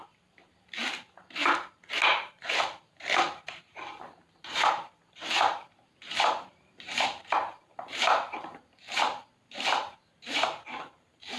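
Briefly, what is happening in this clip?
Kitchen knife chopping fresh taro leaf stalks on a wooden cutting board.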